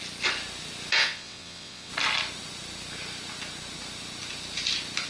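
A few short scratchy scrapes and rasps from hands working at a skateboard deck's grip tape, about five in all, the loudest about half a second in.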